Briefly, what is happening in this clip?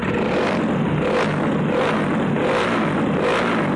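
Honda Grom's 125 cc single-cylinder engine with a bigger aftermarket cam, running without its air box and not fully warmed up.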